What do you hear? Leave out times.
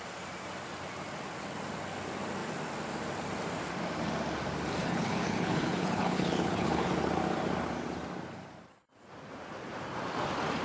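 Diesel locomotive engine idling with a steady low hum, mixed with wind rushing on the microphone. The engine sound swells.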